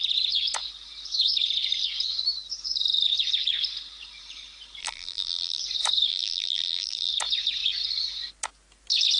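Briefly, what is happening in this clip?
A dense chorus of small birds chirping without pause.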